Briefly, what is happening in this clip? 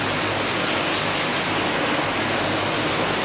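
Water spinach stems being cut and snapped against a boti blade: a few faint crisp snaps over a loud steady hiss.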